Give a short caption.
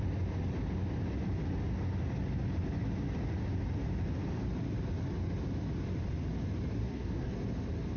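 Cabin noise of a Cessna 208 Caravan's single PT6A turboprop engine and propeller on final approach just before touchdown: a steady low drone with a thin high whine above it.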